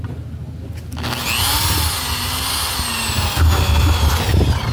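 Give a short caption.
Steel bracket and aluminium screen-door profile being handled and worked together.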